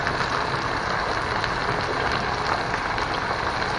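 Gouda cheese being grated on a stainless steel box grater: irregular scraping strokes over a steady background hiss.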